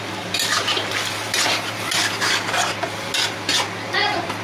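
Metal spoon stirring vegetables in broth in a steel karahi. It scrapes through the pieces and clinks against the pan at uneven intervals, about five times, over a low steady hum.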